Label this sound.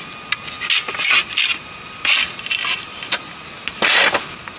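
knocking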